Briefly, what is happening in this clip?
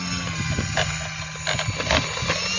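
Electric brushless motor and propeller of an RC model Cessna Skylane whining under throttle as it taxis.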